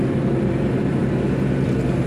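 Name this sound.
engine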